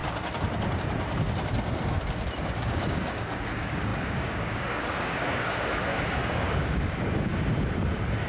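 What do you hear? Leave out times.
Airbus A330 jet engines on final approach.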